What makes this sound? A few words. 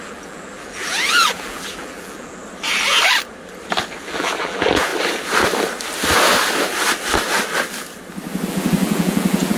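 zipper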